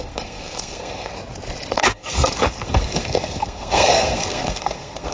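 Rustling and scraping of a person moving through dry pine needles and brush, with a cluster of sharp clicks or knocks about one and a half seconds in and a louder rustle about three and a half seconds in.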